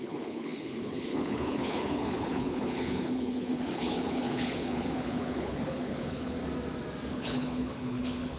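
Berlin U-Bahn large-profile train pulling into an underground station. It makes a steady hum with a slowly falling whine, and wheels click now and then over the rail joints.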